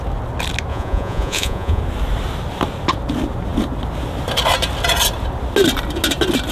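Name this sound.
cookware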